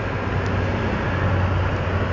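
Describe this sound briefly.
Kobelco hydraulic excavator working: its diesel engine and hydraulics running under load while it digs and swings a bucket of soil, the engine note swelling and easing as the arm moves.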